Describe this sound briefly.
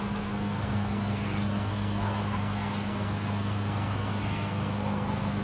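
Monorail car running along its rail: a steady low mechanical hum over a rumble.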